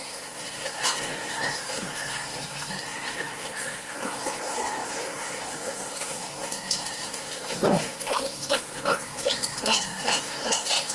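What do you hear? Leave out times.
A sow and her piglets at nursing.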